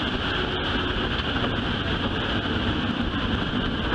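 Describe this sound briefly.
Steady running noise of a rail vehicle travelling along the track, an even low rumble with a constant high hiss over it.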